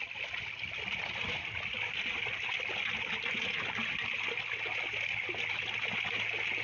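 Water splashing and sloshing from a seine net crowded with pangasius catfish. Many short, irregular splashes come from the fish thrashing at the surface and from hands working among them.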